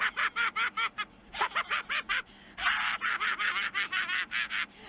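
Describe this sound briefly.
Stifled, high-pitched giggling.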